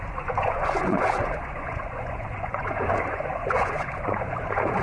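Water splashing and sloshing in irregular surges as a person wades through a shallow stream, pushing a bamboo-framed fishing net through the water.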